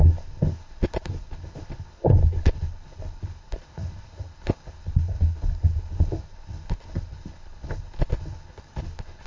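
Muffled low knocks and thumps heard underwater through a submerged camera. Two sharper, louder thumps come just after the start and about two seconds in, with softer irregular knocks throughout.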